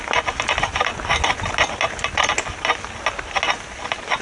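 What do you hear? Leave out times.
Mountain bike coasting down a rocky descent, rattling with dense, irregular clicks and knocks as it rides over the rock.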